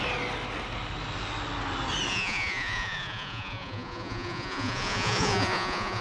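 Arrma brushless electric RC car at speed-run pace, its motor and drivetrain giving a high whine that falls in pitch as it goes by, with tyre and road rush underneath. It swells and passes three times, loudest near the end.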